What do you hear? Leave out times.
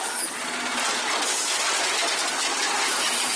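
Autocar ACX refuse truck with an Amrep automated side-loader arm working a recycling pickup: engine and hydraulics running loud while the arm grabs, lifts and dumps the cart, with the load clattering into the hopper.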